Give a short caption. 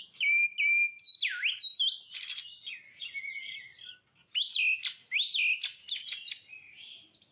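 Oriental magpie-robin of the black-bellied 'kacer poci' form singing hard.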